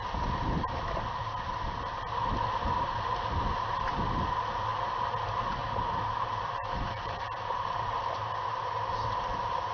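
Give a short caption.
Wind buffeting the microphone of a bike-mounted camera and tyre and road rumble from a racing bicycle riding in a fast pack at close to 30 mph, with a steady hum underneath and a few light clicks.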